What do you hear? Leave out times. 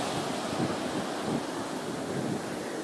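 Steady wash of ocean surf, with wind buffeting the microphone in irregular gusts.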